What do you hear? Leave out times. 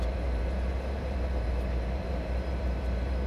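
Cessna 208 Caravan's Pratt & Whitney PT6A turboprop engine and propeller running on the ground during before-takeoff checks, a steady low drone heard from inside the cockpit.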